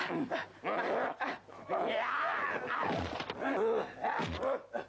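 Men grunting, groaning and yelling with strain as they wrestle and fight, in a string of loud vocal outbursts over a faint steady low hum.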